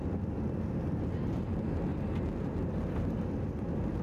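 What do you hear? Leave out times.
Airbus A321 cabin noise from a window seat over the wing as the aircraft rolls along the ground: a steady, loud low rumble of the jet engines and airframe, with no rise in pitch or level.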